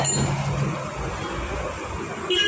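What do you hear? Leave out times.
Metal motorcycle front-fork parts and hand tools clinking together as they are handled, a scattering of sharp clinks with short ringing.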